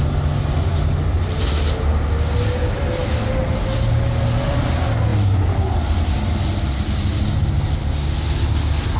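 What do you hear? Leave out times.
Thin black plastic bag rustling and crinkling as it is shaken open and worked over a bundle of bare-root saplings.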